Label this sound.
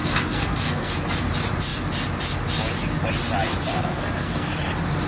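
rubbing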